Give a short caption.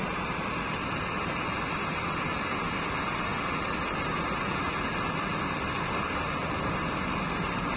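A 'handful jhadi' ground fountain firework spraying sparks with a steady, even hiss.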